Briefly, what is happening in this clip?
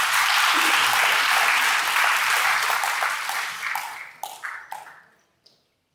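Audience applauding after a choral number ends.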